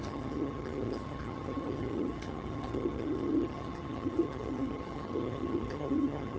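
Several domestic pigeons cooing, a run of low repeated coos overlapping one another. A steady hum lies underneath, with a deeper hum joining about three and a half seconds in.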